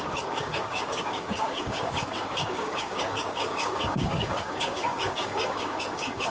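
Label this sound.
silence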